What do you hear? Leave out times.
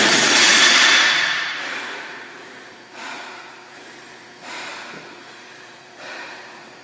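Loaded barbell with rubber bumper plates hitting a rubber gym floor on each deadlift rep.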